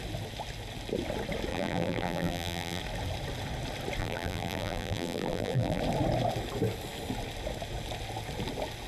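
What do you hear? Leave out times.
Muffled underwater sound of a diver's breathing.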